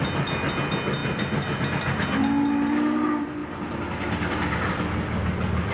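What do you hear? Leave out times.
Norfolk & Western 611's steam whistle blowing for a grade crossing as the locomotive approaches.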